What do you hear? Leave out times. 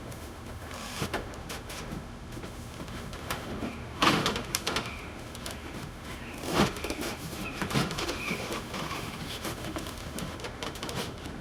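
A person clambering up a ladder onto a corrugated-metal treehouse roof: irregular knocks, scrapes and creaks of metal sheeting and wood.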